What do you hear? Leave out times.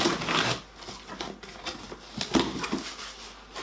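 Box cutter slicing through the packing tape on a cardboard box in a few short scraping strokes.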